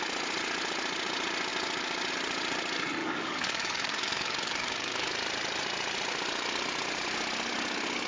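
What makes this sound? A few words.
diesel engine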